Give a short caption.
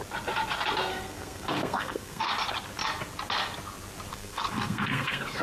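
Glass champagne flutes clinking together as they are gathered onto a silver tray, in scattered bright clicks.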